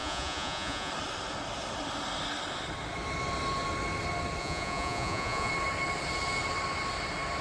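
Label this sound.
jet engine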